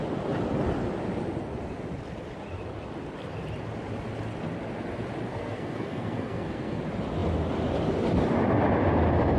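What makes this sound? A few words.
ocean surf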